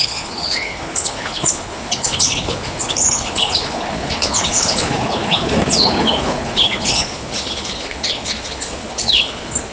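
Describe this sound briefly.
Several birds chirping and singing, with an even background hiss.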